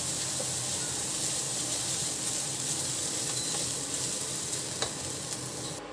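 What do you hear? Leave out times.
Ginger-garlic paste, onion and turmeric sizzling in hot oil while a wooden spatula stirs and scrapes the pan, with a few light taps.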